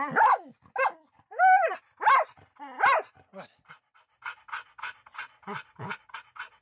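A dog giving four or five loud, pitched play barks in quick succession, each rising and falling in pitch, then settling into rapid panting at about four breaths a second.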